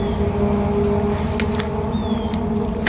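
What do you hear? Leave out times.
Road traffic.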